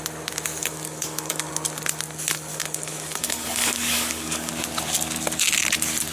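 Wood campfire crackling, with frequent sharp pops and snaps. Near the end comes a brief, louder rustling noise.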